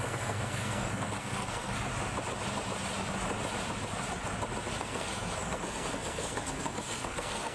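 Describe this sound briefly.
Pakistan Railways HGMU-30 diesel locomotive sounding its horn in two long blasts over a low engine rumble.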